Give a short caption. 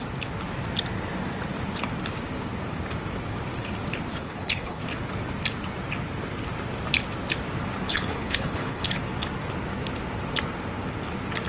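Close-up eating sounds: chewing and many small crisp clicks as a battered fried fish is picked apart by hand and eaten, over a steady background hiss.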